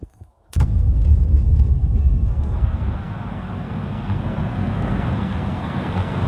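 A Ram 1500 pickup's engine cuts in suddenly about a second in with a deep rumble, then the truck is driving on a gravel road, with a broad hiss of tyres and wind that swells near the end.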